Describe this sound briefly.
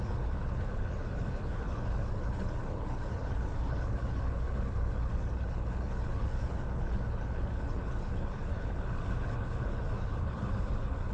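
Volvo semi-truck driving at a steady speed: a constant low rumble of engine and road noise, with a faint steady whine above it.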